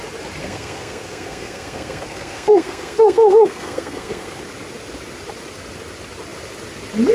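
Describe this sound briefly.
Steady rush of running water, with a frog calling over it.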